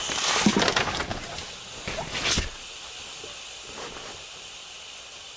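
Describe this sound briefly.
Bedding and a sleeping mat being handled and dropped onto folded seats in a car's cargo area: rustling fabric with two heavy thumps.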